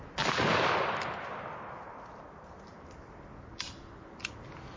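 A single shot from a Smith & Wesson .500 Magnum revolver firing a 350-grain Underwood Extreme Penetrator load, about half a second in, followed by a long echo dying away over about two seconds. A few faint clicks come near the end.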